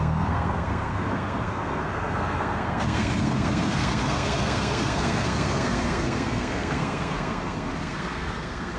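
Road vehicle noise: a steady rushing with a low rumble that jumps louder about two and a half seconds in, then slowly fades.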